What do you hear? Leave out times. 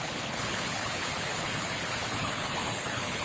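River water pouring over a low stepped concrete weir.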